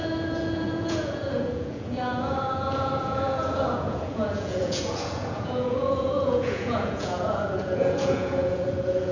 berlin: u-bahnhof schönleinstraße - station ambience /w singer
recorded while waiting for a train, with recorder sitting in the pocket. Station ambience, a woman sits on the steps singing and begging for money.
(Sony PCM D50)